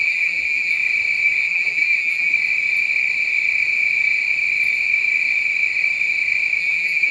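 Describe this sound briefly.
Crickets chirping in a dense, steady chorus, an unbroken high trill that holds at the same pitch and level throughout.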